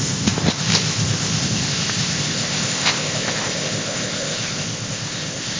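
A steady low engine hum, like a motor vehicle running, over a light hiss, with a few sharp clicks in the first second.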